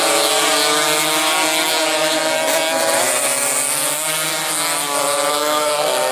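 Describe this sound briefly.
Several small racing motorcycles pass close by, their engines revving up and down through the gears, with the overlapping engine notes rising and falling as each bike goes by.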